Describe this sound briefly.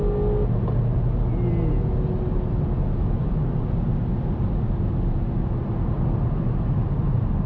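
Car engine and road noise of a moving car.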